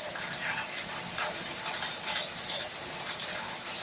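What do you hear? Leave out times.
Steady rushing noise with scattered faint clicks, level throughout and with no distinct event.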